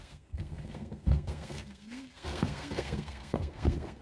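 Honeycomb kraft-paper packing rustling and crinkling as it is pulled out of a cardboard box, with a few sharp knocks from the handling.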